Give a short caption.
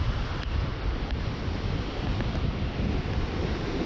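Water rushing steadily over a small stone dam spillway, with wind buffeting the microphone.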